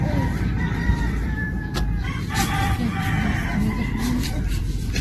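A rooster crowing, its call standing out loudest a little over two seconds in.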